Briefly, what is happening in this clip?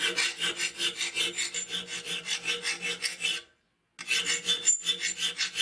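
A flat hand file scraping back and forth across the steel jaws of a pair of pliers held in a vise.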